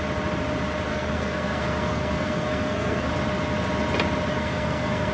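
TOS BU28 universal cylindrical grinder running, a steady machine hum with a constant tone, as the work-head speed is switched. A single sharp click about three and a half seconds in, from the work-head speed selector.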